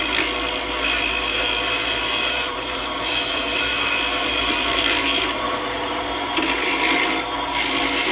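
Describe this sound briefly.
Wood-turning lathe spinning a small wooden spinning-wheel bobbin while a skew chisel cuts it: a steady hum from the lathe under a scraping hiss from the tool, which stops briefly several times as the chisel is lifted.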